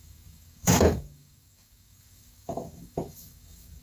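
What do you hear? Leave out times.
Hand tools and a piston being handled on a workbench while a piston pin retaining clip is fitted with pliers.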